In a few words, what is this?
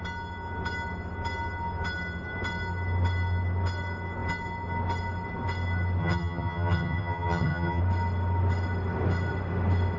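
train bell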